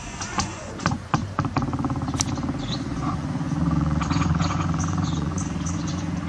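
A steady low motor or engine hum that starts about one and a half seconds in and grows louder, after a few sharp clicks, with faint bird chirps over it.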